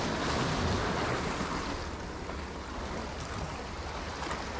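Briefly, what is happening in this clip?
Sea waves surging and breaking against concrete breakwater blocks in a heavy swell, with wind buffeting the microphone.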